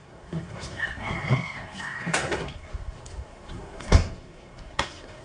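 A rooster crowing once, starting about a second in and lasting under two seconds, followed by a few sharp knocks, the loudest about four seconds in.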